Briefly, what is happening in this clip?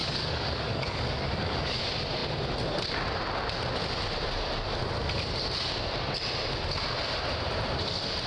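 Skateboard wheels rolling on a wooden mini ramp.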